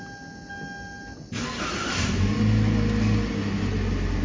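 Toyota Rush's 1.5-litre four-cylinder engine started about one and a half seconds in, catching at once. Its revs flare briefly, then settle into a steady idle.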